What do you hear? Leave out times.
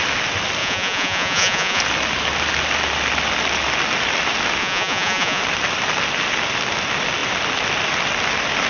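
Steady rain falling on pavement and water, an even hiss with no letup.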